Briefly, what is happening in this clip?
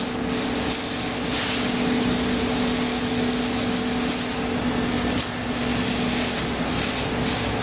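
Pressure washer running: the steady hum of its pump motor under the hiss and splash of the water jet striking wet concrete.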